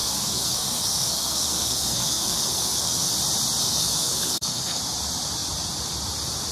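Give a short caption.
A chorus of insects making a steady, high, shrill hiss.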